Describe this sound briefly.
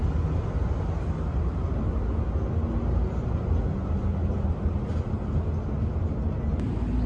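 Ambient sound in three parts: a steady hum with a few faint tones.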